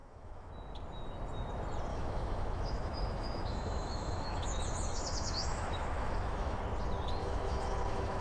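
Woodland ambience fading in from silence: a steady rush of outdoor background noise with birds chirping, including a quick run of high chirps about halfway through.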